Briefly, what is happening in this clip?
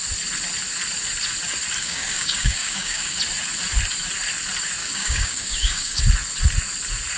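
Crickets chirping steadily in a high-pitched insect chorus.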